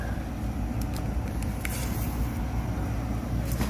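Steady low background hum, with a few faint clicks of handling.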